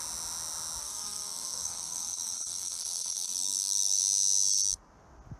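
Ko-ezo-zemi cicada (Lyristes bihamatus) buzzing loudly in a steady, high drone that swells over a couple of seconds and then cuts off suddenly about four and a half seconds in. It gives one brief buzz just before the end.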